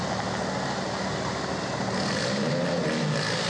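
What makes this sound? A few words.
car engine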